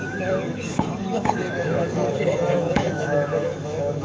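Hand strikes on a shooting volleyball: two sharp smacks about two seconds apart.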